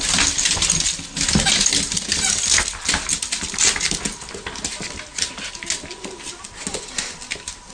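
Puppies' claws clicking and scrabbling on a hardwood floor, with collar tags jingling; the clicking is busiest in the first half and thins out after that.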